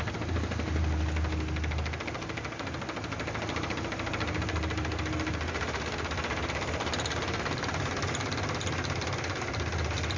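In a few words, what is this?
boat engine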